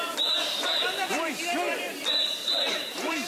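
Mikoshi bearers chanting in a loud, rhythmic group call ("wasshoi") while carrying a portable shrine. A high whistle sounds in pairs of short blasts about every two seconds, keeping the carrying rhythm.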